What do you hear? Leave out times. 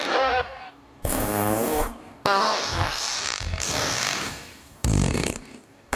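A run of about five farts, one after another, some drawn out with a wavering, buzzing pitch and one short and low, meant to get a reaction from a cat.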